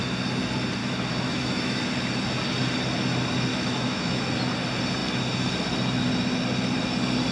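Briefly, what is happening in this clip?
A steady mechanical drone: a low hum with a thin higher whine above it, holding an even level without change.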